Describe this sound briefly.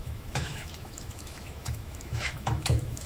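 Spatula stirring chicken and vegetables in a sauce-filled frying pan: irregular soft clicks, taps and scrapes of the utensil against the pan.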